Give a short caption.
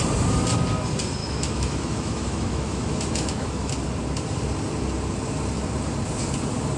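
The inside of a moving city bus: the steady running noise of the engine and road heard in the passenger cabin.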